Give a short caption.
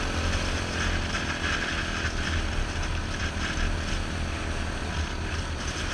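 Yamaha Grizzly 660 ATV's single-cylinder four-stroke engine running under way on a trail ride, its pitch rising and falling a little with the throttle, with wind buffeting the helmet microphone.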